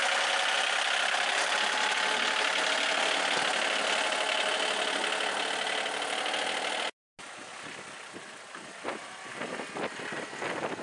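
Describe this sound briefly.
John Deere compact tractor's three-cylinder diesel engine running while its front blade pushes snow.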